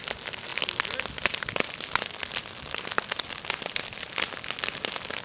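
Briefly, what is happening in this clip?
Dry grass and brush burning, crackling with a dense, irregular run of sharp pops and snaps over a steady hiss.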